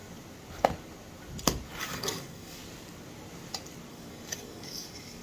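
A few sharp clicks and knocks of objects being handled on a tabletop, the loudest about a second in and again a little later, then a few faint ticks.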